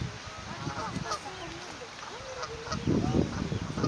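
Mute swan and her newly hatched cygnets calling softly: a run of short rising-and-falling peeps and chirps. Near the end a louder low rumble comes in.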